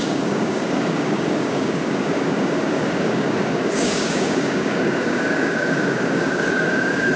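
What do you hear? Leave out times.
Subway train running on the tracks.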